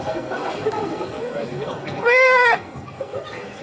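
A man imitating an animal call: one loud, high, held cry about half a second long, a little past halfway through, over low murmur from the audience.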